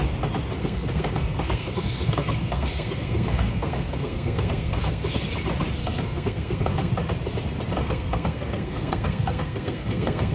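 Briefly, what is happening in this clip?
JR Freight container train running past close by.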